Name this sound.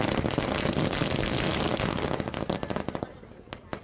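firecracker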